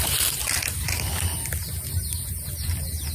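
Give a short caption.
Outdoor rural ambience: faint bird chirps over a steady low rumble.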